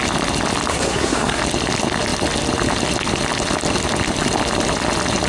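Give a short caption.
Water boiling in a small iron wok with tapioca pearls cooking in it, bubbling and popping steadily with many fine ticks.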